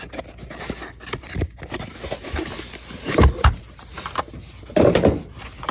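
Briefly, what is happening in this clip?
Cardboard shipping box being opened and unpacked by hand: rustling and scraping of box and plastic packing, with several knocks and thumps.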